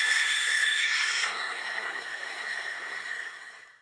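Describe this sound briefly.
Small gas torch hissing with a steady high whistle as it heats the propeller hub so the solder flows.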